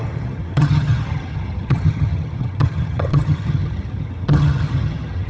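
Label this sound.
basketball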